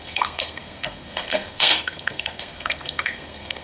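A spoon stirring a milk and egg mixture in an earthenware pipkin: liquid sloshing, with irregular clinks and taps of the spoon against the pot's sides. The loudest tap comes just under two seconds in.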